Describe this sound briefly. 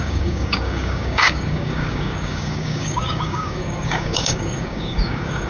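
Small birds chirping over and over in the background, with three sharp clicks along the way.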